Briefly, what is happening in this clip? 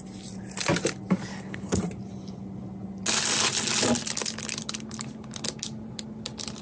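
Plastic food packaging crinkling and rustling as packs of snacks and wrapped carrots are handled in a refrigerator's vegetable drawer, in uneven bursts over a steady low hum.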